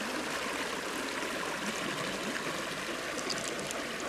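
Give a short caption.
Steady rush of flowing stream water.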